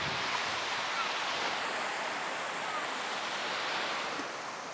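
Sea waves washing onto a sandy beach: a steady surf hiss that eases slightly near the end.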